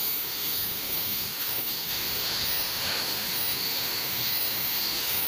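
Steady high chirring of insects, with faint rustling and scraping as fingers loosen forest soil and leaf litter around a wild ginseng root.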